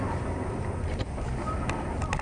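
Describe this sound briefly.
Vehicle rumble with wind noise on the microphone.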